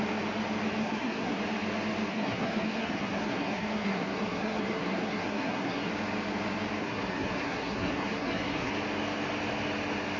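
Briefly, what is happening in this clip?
Mobile boat hoist (marine travel lift) running with a steady mechanical drone as it holds a motor yacht in its slings, its low hum shifting slightly in pitch a couple of times.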